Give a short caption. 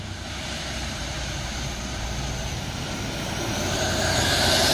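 Heavy diesel truck engine labouring up a steep climb.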